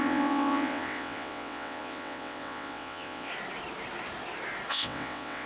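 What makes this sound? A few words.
train horn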